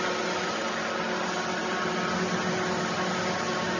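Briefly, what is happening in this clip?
Gravity-cup spray gun driven by compressed air, hissing steadily as it sprays finish onto wood, with a steady machine hum underneath.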